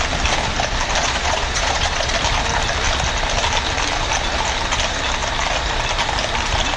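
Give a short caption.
Hooves of a large mounted police escort clattering on the street, a dense, continuous clatter of many horses' hoofbeats over a steady low rumble.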